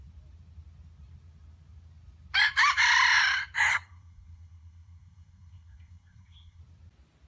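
Red junglefowl rooster crowing once, a loud crow of about one and a half seconds in three parts: a short opening note, a longer middle and a short clipped end. A faint low steady hum runs underneath.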